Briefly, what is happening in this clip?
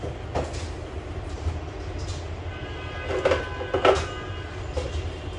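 Eggs clicking against each other and against a stainless steel tray as they are handled one by one, with a few sharper clatters.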